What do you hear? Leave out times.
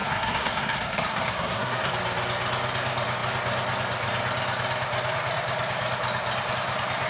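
2009 Harley-Davidson Ultra Classic's V-twin idling through its Vance & Hines exhaust, with a steady, even pulsing beat.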